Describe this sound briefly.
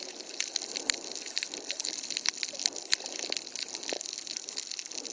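Underwater sound over a shallow coral reef: a steady, dense crackle of tiny clicks over a hiss of water, with irregular lower swishing of water around the camera.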